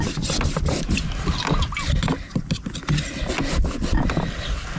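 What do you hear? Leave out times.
Kitchen knife sawing through the hard rind of a large pumpkin: an irregular run of short cracking and scraping strokes, a few louder than the rest. Domestic geese call now and then.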